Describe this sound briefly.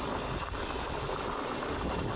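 Wind rushing over the microphone with the rumble and rattle of a Trek Farley 9.8 fat bike rolling over dirt trail.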